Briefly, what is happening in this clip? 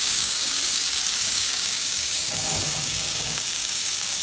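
Filet mignon steaks frying in butter in a hot skillet: a steady sizzle with scattered spattering pops.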